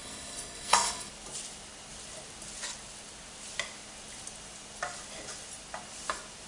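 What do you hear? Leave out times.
Two wooden spatulas tossing and stirring noodles and vegetables in a nonstick wok, with scattered sharp knocks of wood against the pan.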